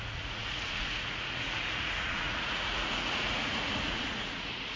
Sound effects > Vehicles
Car00063888CarMultiplePassing
drive, field-recording, rainy